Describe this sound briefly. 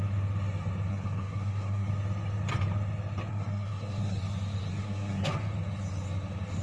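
Komatsu PC200 hydraulic excavator's diesel engine running steadily as it digs, with scattered sharp knocks and clanks from the working bucket and arm.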